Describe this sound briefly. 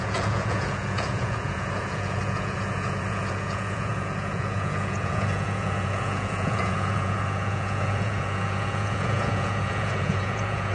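John Deere tractor engine running steadily while driving a bush hog (rotary cutter) through the field.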